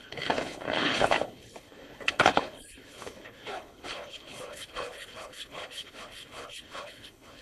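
Irregular rubbing and scraping as a sewer camera's push cable is fed by hand into the drain pipe, with short rasps, the loudest about a half and two seconds in.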